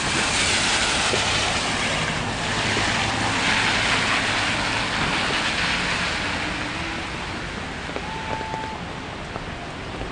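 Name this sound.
tyres on road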